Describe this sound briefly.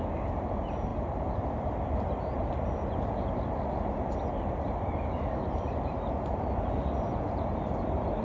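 Steady jet engine noise from a Boeing 787-9 taxiing.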